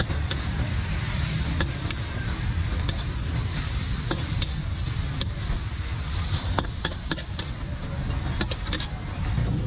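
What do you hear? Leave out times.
Stir-frying in a wok over a gas burner: a steady low burner rumble under a sizzling hiss, with irregular sharp clinks of the spatula against the wok.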